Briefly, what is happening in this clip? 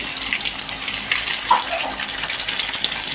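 Fish steak sizzling in hot oil in a shallow pan, a steady hiss full of small spattering crackles.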